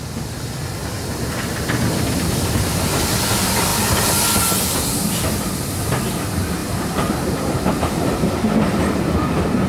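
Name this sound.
steam train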